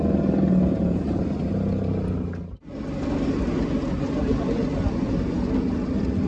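A vehicle's engine and road noise while riding, with a steady low hum and a slight fall in engine pitch early on. There is a brief sharp drop about two and a half seconds in, after which a steady rumble of engine and road noise resumes.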